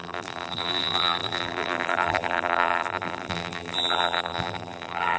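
Voices of players and spectators echoing in a gymnasium, with a few sharp thuds of a volleyball on the court floor. A thin high whistle tone sounds twice.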